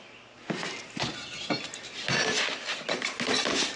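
Metal litter scoop digging and scraping through cat litter in a plastic litter box, in irregular scrapes and clicks with one sharp knock a little past halfway.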